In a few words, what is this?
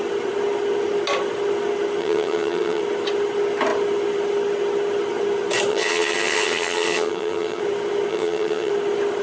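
welder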